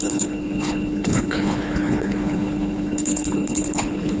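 Laptop keys tapped in a few short, quick bursts of clicks, over a faint steady hum.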